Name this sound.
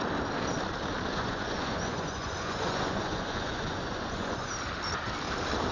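wind noise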